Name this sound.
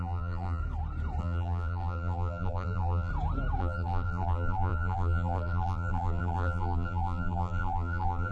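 siren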